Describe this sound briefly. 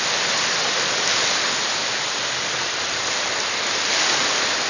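Small waves of the Baltic Sea washing over shallow water and a sandy shore.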